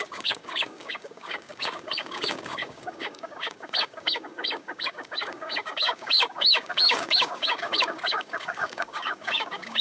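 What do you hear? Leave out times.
Chukar partridge calling: fast, continuous runs of short repeated notes that carry on throughout.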